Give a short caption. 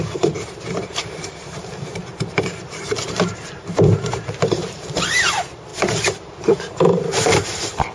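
Hands working the round plastic twist-lock hatch cover of a Cambridge Kayaks Barracuda fishing kayak: scattered clicks, knocks and rubbing as the lid is turned and handled.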